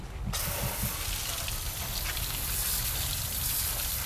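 Garden hose spray nozzle turned on about half a second in, a steady spray of water hitting the boat's riveted aluminum transom and splashing down onto the ground. It is rinsing the hull cleaner off.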